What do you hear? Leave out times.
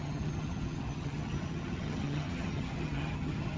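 Diesel freight locomotives passing close by: a deep, steady engine drone with a faint high whine slowly falling in pitch.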